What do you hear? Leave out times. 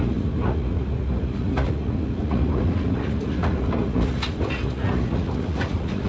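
Running sound of the 183-series EMU motor car MoHa 182-22, heard from inside the car: a steady low rumble with the wheels knocking over rail joints at irregular intervals.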